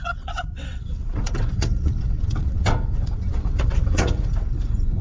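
Hino 4WD truck's diesel engine running steadily as the truck drives slowly along a bush track, with a few sharp knocks.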